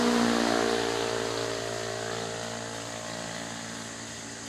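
Electric fishing rig humming with a stack of steady pitched tones. It swells loud just after the start, then eases off over the next few seconds.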